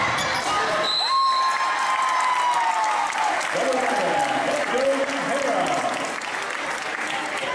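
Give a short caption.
Live high school basketball in a gym: the ball dribbling on the hardwood court, sneakers squeaking, and players and spectators shouting and chattering, all echoing in the large hall.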